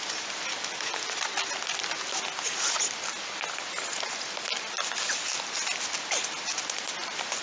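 Footsteps and handling on loose rock and gravel: scattered, irregular sharp clicks and knocks of stones shifting underfoot as concrete-mix bags are set in place, the loudest knock about two seconds in.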